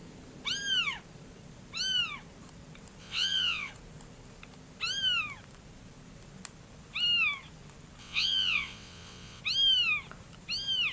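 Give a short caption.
A cat meowing over and over.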